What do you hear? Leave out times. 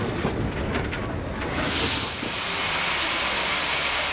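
Steam hissing over a low rumble from a steam locomotive.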